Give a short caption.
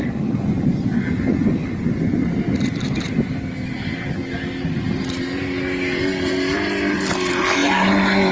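Wind rumbling on the microphone.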